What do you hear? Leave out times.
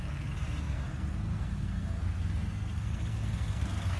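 Car engines idling with a few revs of the throttle.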